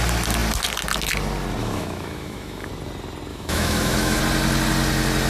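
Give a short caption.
A car's engine running at low speed as its tyre rolls over things on asphalt.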